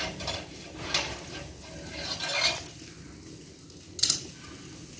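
Screwdriver scraping and clicking against the brass gas nozzles of a water heater burner as they are unscrewed, then a single sharp clink about four seconds in.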